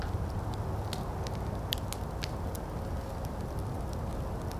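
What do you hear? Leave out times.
Outdoor fire burning, crackling and popping at irregular intervals over a steady low rumble.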